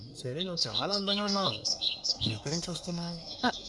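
Small birds chirping in a quick run of short, high calls for about two seconds, alongside a man's drawn-out voice.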